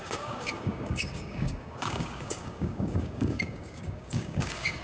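Badminton rally: rackets striking the shuttlecock every second or so, with shoes squeaking in short bursts and footsteps thudding on the court mat.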